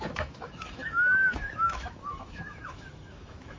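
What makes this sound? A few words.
chicken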